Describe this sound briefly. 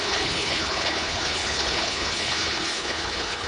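Steady mechanical running noise of a fruit-packing traysealer line, its conveyor belts and machinery working continuously.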